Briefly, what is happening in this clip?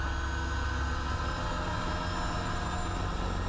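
Triumph TR4 race car's four-cylinder engine at full throttle, heard from inside the cockpit.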